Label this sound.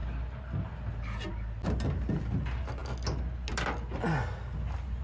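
snips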